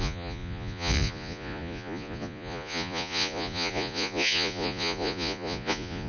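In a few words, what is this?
hand saw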